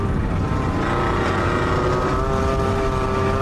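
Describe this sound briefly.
Off-road vehicle engines held at high revs, giving a steady high-pitched drone.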